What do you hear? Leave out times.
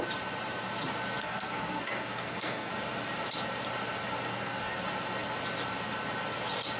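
Slide hammer bearing puller being worked to pull a bearing race from a Woods finish mower spindle housing.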